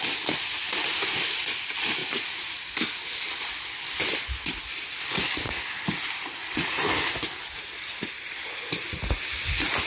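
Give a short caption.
Tall elephant grass being cut by hand: frequent sharp snaps and chops as stalks are cut, over a steady high rustle of the leaves.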